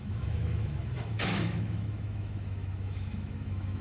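A pickup truck's 6.0-litre V8 engine running with a steady low rumble, with a short burst of hiss about one and a half seconds in.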